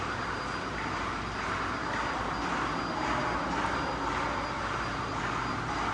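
Steady rushing hum of ventilation, with a faint constant high-pitched whine over it.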